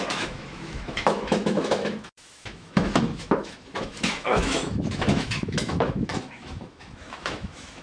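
Two people scuffling: repeated knocks and bangs against wooden doors and boards, mixed with grunts and cries. The sound cuts out for an instant about two seconds in, then the knocking and struggling go on.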